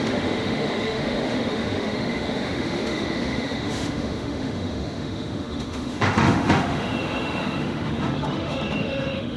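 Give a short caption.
London Underground S Stock electric train arriving and braking to a stop, its motor whine falling in pitch over the rumble of the wheels.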